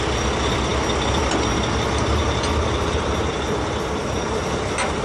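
Heavy truck engine running steadily with a deep hum, with two short sharp clicks, one about one and a half seconds in and one near the end.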